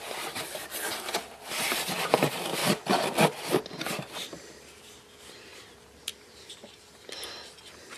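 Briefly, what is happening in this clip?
Hands handling a Takstar SGC-598 shotgun microphone in its plastic shock mount, with scattered clicks and rubbing on the plastic body and foam windscreen.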